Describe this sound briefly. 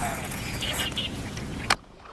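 Water sloshing and splashing around an angler wading in a shallow river, with a few sharp clicks and a brief whirr that falls in pitch.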